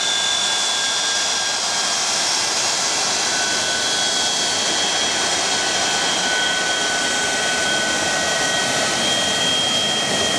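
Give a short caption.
Boeing 737-200's Pratt & Whitney JT8D turbofan engines running at taxi power.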